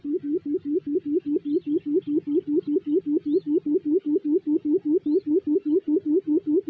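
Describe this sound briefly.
Quail giving its low drumming call.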